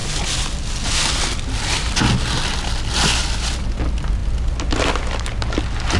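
Shopping being handled and loaded into a pickup truck's bed: rustling of bags and cardboard, with a short knock about one and a half seconds in and a few light clicks near the end.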